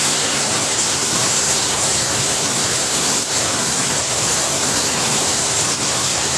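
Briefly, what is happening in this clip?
Steady rain falling, an even hiss of water that does not let up.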